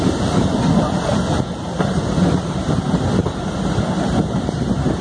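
Steady running noise of a train coach moving along the track, heard with the microphone held out of the carriage window and wind buffeting it.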